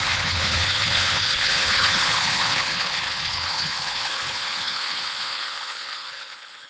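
Battery-powered TOMY Grippidee Gravidee toy running: a small electric motor and plastic gears whirring steadily as the space capsule travels along the plastic track. The sound fades away over the last couple of seconds and then cuts off abruptly.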